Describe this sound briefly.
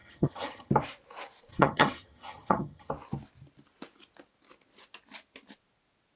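Bread dough being kneaded by hand in a floured wooden trough: a run of irregular soft thumps and squishes as the dough is pressed and folded against the wood.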